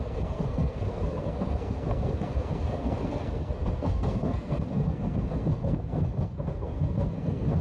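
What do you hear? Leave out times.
Passenger train coach running at speed, heard from on board, with wheels clattering over the rail joints.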